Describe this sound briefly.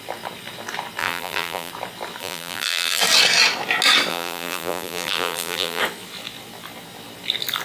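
Boiled potato sticks being scooped with a wire-mesh skimmer and tipped into a glass bowl: a string of short wet splashes, soft knocks and clinks of the skimmer.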